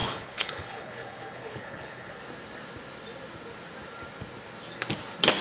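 Short sharp clicks and taps of trading cards being handled and picked up off a tabletop: a few right at the start, a faint quiet stretch, then a quick cluster about four and a half seconds in.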